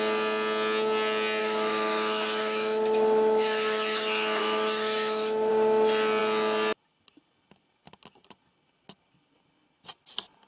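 Scheppach planer-thicknesser running with its dust extraction: a steady machine hum under the hiss of the cutter block, swelling a little at times. It cuts off abruptly about six and a half seconds in. After that it is near quiet, with a few faint short knocks.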